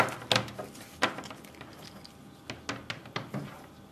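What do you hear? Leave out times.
Sharp clicks and knocks of small hard objects handled on a workbench, from hooking up bench power-supply leads.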